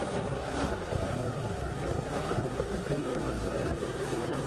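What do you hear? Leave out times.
Motorcycle engine running steadily under way, its pitch shifting a little with speed.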